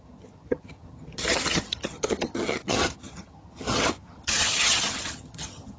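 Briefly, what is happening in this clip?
Close-up handling sounds in irregular bursts: ceramic dishes clinking and scraping on a hard countertop, and a papery rustle as tissues are pulled from a tissue box.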